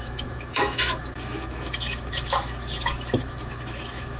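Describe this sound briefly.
Wooden spatula stirring beef and seaweed in a stainless steel pot.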